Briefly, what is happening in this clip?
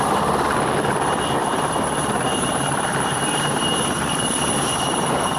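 Military helicopter's turbine engines and main rotor running steadily as it taxis along the runway. A steady high turbine whine sits over the rotor noise.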